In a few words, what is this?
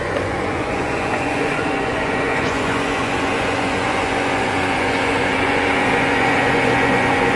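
machine hum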